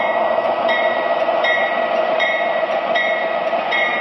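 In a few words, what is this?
model train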